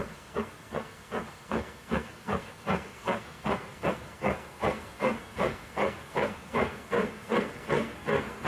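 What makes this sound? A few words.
steam locomotive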